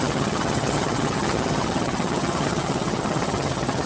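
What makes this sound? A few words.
helicopter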